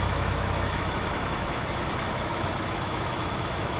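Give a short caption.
Paccar MX 460 six-cylinder turbo diesel of a DAF XF105 tractor unit idling steadily, a deep, even rumble that swells slightly a couple of times.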